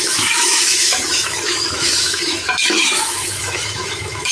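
Wet tomato-and-spice masala sizzling and bubbling in a pressure cooker pot over a low flame while a metal ladle stirs it. The ladle scrapes against the pot a few times, loudest about three seconds in and again near the end.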